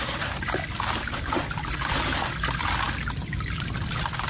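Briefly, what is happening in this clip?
Soft, dusty reused pure cement crumbling in the hand and showering into a tub of water: a continuous patter and trickle of falling grains and powder hitting the water, with small splashes and crunches as pieces break off.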